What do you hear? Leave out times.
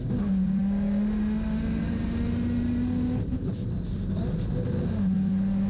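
Mazda RX-7's rotary engine accelerating hard.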